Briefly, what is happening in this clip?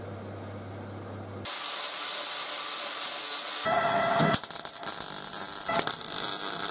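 Angle grinder on sheet steel in short bursts.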